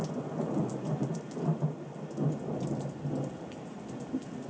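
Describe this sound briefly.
Steady rain.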